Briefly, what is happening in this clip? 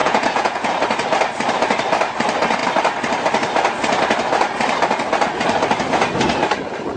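LHB passenger coaches passing close at speed: a steady rushing noise with a fast, even clickety-clack of wheels over rail joints.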